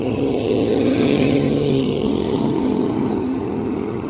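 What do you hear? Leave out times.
Two road vehicles drive past close by.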